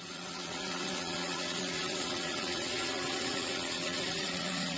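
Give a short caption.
Automatic CNC wood lathes running and turning wooden spindles: a steady motor hum and whine under the rasping noise of the wood being cut.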